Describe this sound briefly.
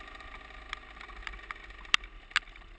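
Derbi Senda 50cc moped's two-stroke engine accelerating through the gears.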